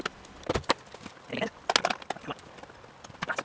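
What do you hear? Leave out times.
Scattered light clicks and taps of small metal fittings and a hand tool being handled and worked at irregular intervals.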